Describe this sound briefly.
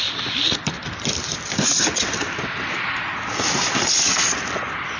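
Cardboard toy box being handled and slid on a table: irregular scraping and rustling with small knocks.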